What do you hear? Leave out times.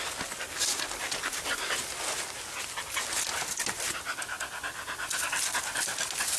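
A dog panting close by, with rustling and a few sharp clicks as plastic tent clips are snapped onto the aluminium poles of a dome tent.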